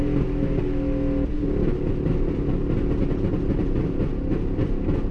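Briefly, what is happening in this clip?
Hyundai Genesis Coupe 3.8's V6 running through J2 headers, CNT test pipes and a CNT cat-back exhaust, heard from inside the cabin under hard acceleration.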